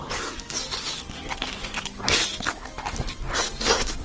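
Close-miked crunching and chewing of crispy fried food, a dense run of irregular crunches.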